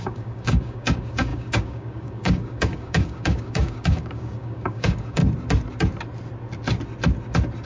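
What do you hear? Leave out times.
Chef's knife slicing green onions on a plastic cutting board.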